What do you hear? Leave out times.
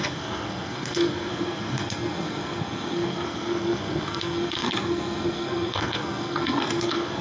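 Scattered, irregular clicks from a computer mouse and keyboard.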